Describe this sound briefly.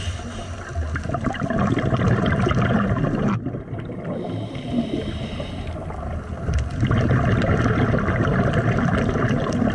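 Scuba diver breathing through a regulator underwater.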